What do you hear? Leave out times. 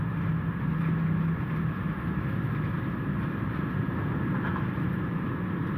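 Steady low mechanical hum over background noise, with a few faint clicks.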